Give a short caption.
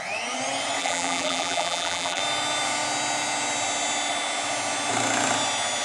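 Electric hand mixer running steadily, its beaters whirring through chocolate cake batter in a glass bowl.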